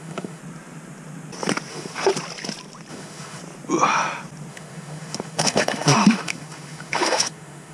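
Short, irregular splashes and sloshes of water with a few knocks as a cod is landed and handled beside an inflatable boat.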